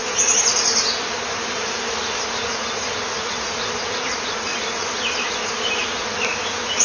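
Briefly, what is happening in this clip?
Steady hum of a honeybee swarm clustering on a tree.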